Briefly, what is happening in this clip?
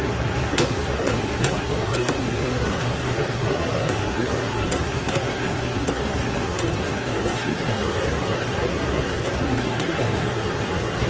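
Fryums frying in a kadhai of hot oil.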